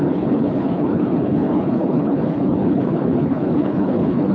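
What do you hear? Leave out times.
Steady low road rumble inside a moving car's cabin: tyres running on a snow-dusted highway, with the car's engine.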